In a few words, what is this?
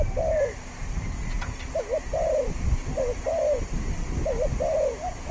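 dove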